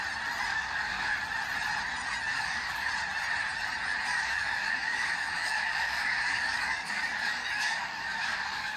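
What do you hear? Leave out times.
A huge flock of snow geese calling without a break, a dense wall of honking and yelping.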